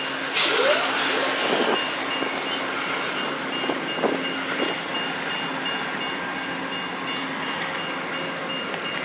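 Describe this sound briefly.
Amtrak California Zephyr passenger train rolling in and braking.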